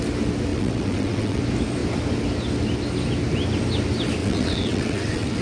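Steady low background hum outdoors, with a short run of quick high bird chirps a little past the middle.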